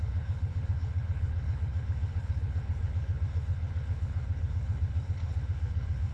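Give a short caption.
Diesel locomotive engine idling, a steady low throb with a fast even pulse that does not change.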